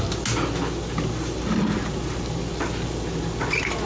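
Soy sauce braise with quail eggs simmering in a frying pan, bubbling with scattered small pops and ticks, the two sharpest near the start. A faint steady low hum runs underneath.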